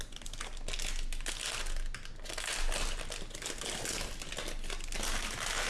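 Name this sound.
foil wrapper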